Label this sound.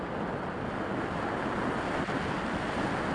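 wind noise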